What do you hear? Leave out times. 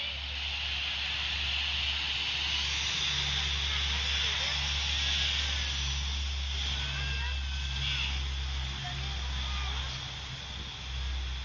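C-130 Hercules transport plane's four turboprop engines running at a distance.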